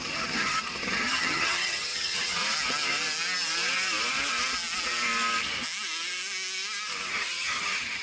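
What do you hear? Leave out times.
Motocross bike engine revving up and down as the rider opens and closes the throttle around the track, over a steady rushing hiss. The engine note drops off briefly a few times where the throttle is shut, most clearly late on.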